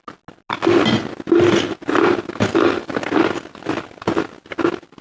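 Close-up chewing of a mouthful of food, with regular wet chews about twice a second, loudest in the first couple of seconds.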